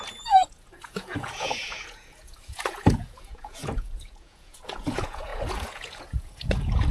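Canoe paddles dipping and pulling through lake water, with irregular splashes and drips along the hull. Wind buffets the microphone with a low rumble near the end.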